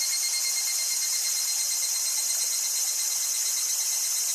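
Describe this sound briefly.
Cicadas singing in a steady, high-pitched chorus over the trickle of a small stream, with a thin pulsing insect trill that comes and goes several times.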